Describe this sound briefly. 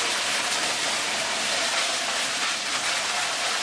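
Metal shredder running as it shreds aluminium iPad casings, a loud steady grinding and rattling laced with dense clicking as the torn aluminium pieces clatter out of the chute onto the pile.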